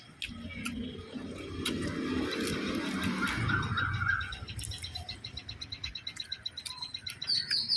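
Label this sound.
bird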